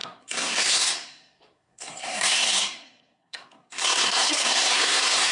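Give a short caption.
Small cordless impact wrench running bolts down in about six bursts.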